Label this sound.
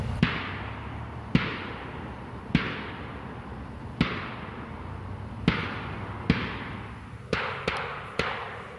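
bangs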